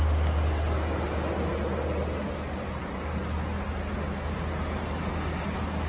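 Steady low machinery hum over an even background noise, with one sharp click near the end.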